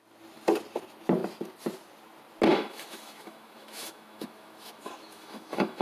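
Honda Ridgeline's plastic engine cover being set back on and pressed down onto its mounts: a string of knocks and taps starting about half a second in, the loudest about two and a half seconds in.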